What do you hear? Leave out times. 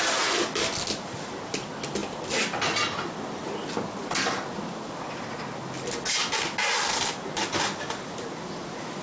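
A cat's claws scraping and scrabbling on tree bark in several short scratchy bursts.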